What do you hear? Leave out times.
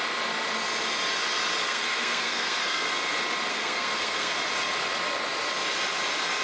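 Plate rolling machine running steadily as its rolls bend a thick steel plate: a constant mechanical drone with a steady high whine over it.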